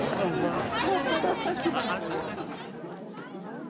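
Several people chatting at once, their voices overlapping with no single clear speaker. About two and a half seconds in, the low background rumble drops away and the chatter gets a little quieter.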